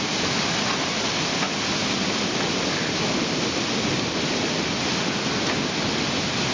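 River water pouring over a weir and churning in the white water below, a steady loud rush; the Vesdre is running high on a release from the Eupen dam.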